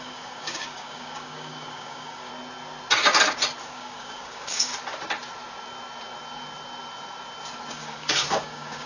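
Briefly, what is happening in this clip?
Welding on the steel radiator core support.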